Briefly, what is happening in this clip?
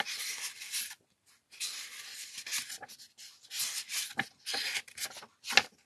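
Hands flipping through a pad of printed background paper sheets: sheets rustling and rubbing against one another in rapid, irregular strokes, with a few short pauses.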